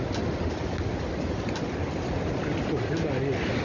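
Busy beach ambience: background chatter of beachgoers over a steady low rumble of wind on the microphone and surf, with a snatch of nearby voices about three seconds in.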